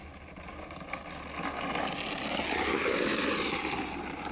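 Drift trike rolling past at speed, its hard plastic rear wheels grinding on the asphalt. The noise builds to a peak about three seconds in, then fades as it goes by.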